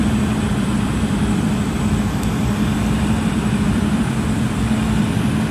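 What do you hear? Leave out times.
Cabin noise of a Cessna 208B Grand Caravan EX low on approach: its single Pratt & Whitney PT6A-140 turboprop and propeller drone steadily. There is a strong low hum and a faint high whine over it.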